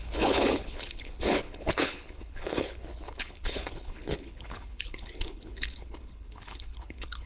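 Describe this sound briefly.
Close-miked slurping and wet chewing of sweet potato glass noodles in hot and sour broth.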